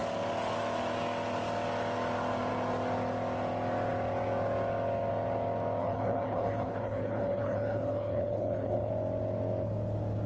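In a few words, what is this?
drag car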